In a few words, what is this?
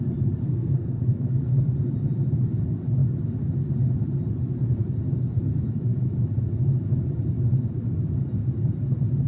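jet engine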